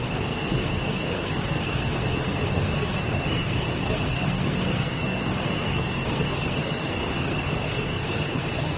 茅埔坑溪, 茅埔坑溼地公園 Puli Township - In the stream
Bird calls, Insect sounds, Early morning, Crowing sounds, sound of water streams
Zoom H2n MS+XY